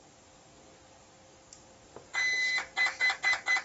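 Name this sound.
ESC beeps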